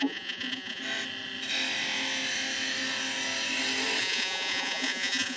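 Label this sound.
wood lathe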